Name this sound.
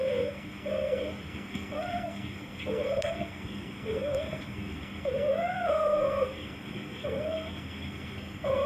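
cat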